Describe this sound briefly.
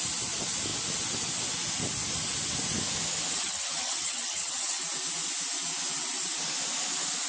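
Turmeric powder pulverizer machine running.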